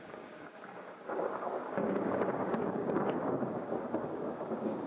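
Thunder rumbling during a thunderstorm, with rain. The rumble is lower at first, jumps up sharply about a second in, swells again a moment later and stays loud to the end.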